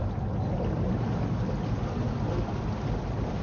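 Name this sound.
boat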